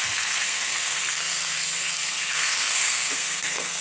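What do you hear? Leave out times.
Asparagus and garlic sizzling in butter and freshly added lemon juice in a hot wok, a steady frying hiss.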